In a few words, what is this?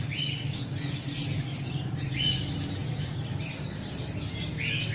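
birds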